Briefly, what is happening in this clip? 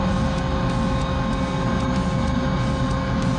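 CNC machine spindle driving a solid carbide drill through a 16 mm 4140 steel plate clamped at one end only.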